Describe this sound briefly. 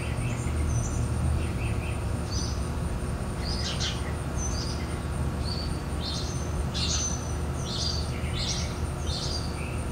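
Several birds singing and chirping.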